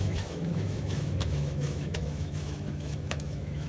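Hands kneading and pressing a ball of dough on a marble counter, giving soft handling sounds and a few faint clicks over a steady low hum.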